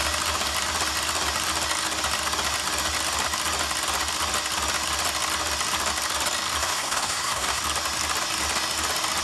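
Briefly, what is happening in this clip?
Electric hand mixer running steadily, its twin beaters whisking cake batter in a glass bowl.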